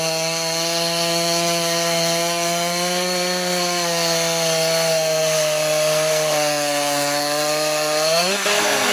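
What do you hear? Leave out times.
Two-stroke chainsaw with a long bar running at high revs while it cuts down into a wooden log.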